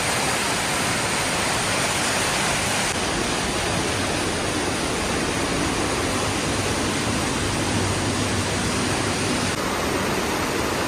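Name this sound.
water wheel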